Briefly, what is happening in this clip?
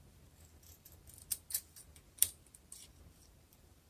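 Scissors snipping a plastic drinking straw lengthwise into thin strips.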